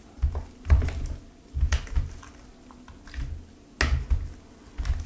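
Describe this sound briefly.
Sticky, stringy blue slime being stirred, lifted and stretched with a wooden craft stick in a plastic tray. It makes irregular wet clicks and small pops, mixed with frequent soft low thumps.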